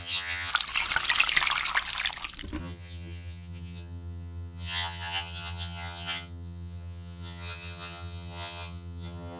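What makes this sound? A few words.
running water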